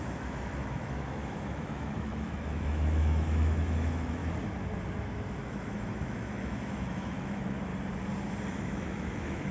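Maserati MC20's 3.0 L Nettuno twin-turbo V6 running steadily. About three seconds in its note swells louder and deeper for about a second before settling back.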